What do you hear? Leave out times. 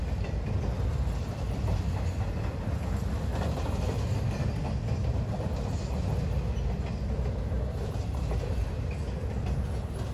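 Pan Am Railways freight train rolling past, a steady low rumble of steel wheels on rail with faint repeated clicks over the rail joints.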